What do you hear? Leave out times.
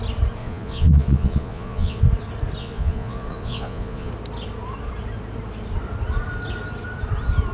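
Honeybees buzzing in a steady hum while working cherry blossoms for pollen.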